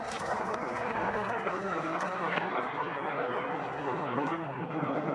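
Four Mitsubishi T-2 jet trainers flying past in close formation, their twin turbofan engines making loud, steady jet noise with a whine laid over it.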